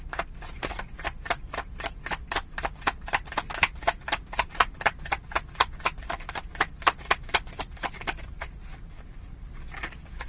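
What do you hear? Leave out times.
A tarot deck being shuffled by hand.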